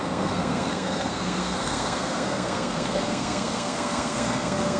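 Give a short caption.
Diesel engine of a high-reach demolition excavator running steadily as the boom lifts its crusher jaws, with a thin steady whine over the engine.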